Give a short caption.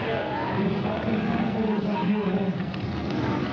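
Diesel pulling tractor at full throttle under heavy load, pulling a weight sled down the track, with a loud, steady engine note.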